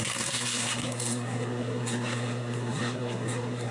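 Crunching bite into a slice of jam-covered toast, then chewing. The crunch is densest in the first second or so and thins to sparser crackles, over a steady low hum.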